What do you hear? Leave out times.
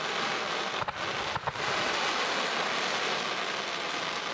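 Fireworks battery firing tailed comets in fans: a continuous loud hissing crackle, punctuated throughout by many sharp launch bangs.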